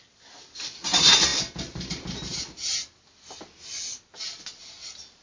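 VAZ-2107 exhaust pipe sections being handled and shifted on the floor, a scraping, rubbing noise that is loudest for about two seconds starting a second in, then softer rustling and knocks.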